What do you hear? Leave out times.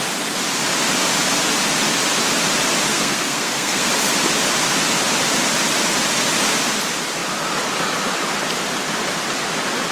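A rocky mountain stream rushing over boulders.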